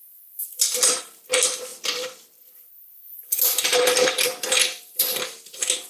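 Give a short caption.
Metal clanking, rattling and scraping as a steel pressure pot's lid is seated and its wing-nut clamps are swung up and fastened. The sounds come in irregular clusters, each knock drawing a short ringing note from the pot, with a couple of brief pauses.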